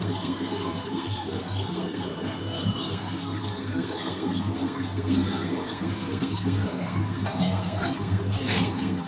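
Potato chunks frying in hot mustard oil in a metal kadai, a steady sizzle. Near the end a spatula stirs them and the sizzle briefly gets brighter.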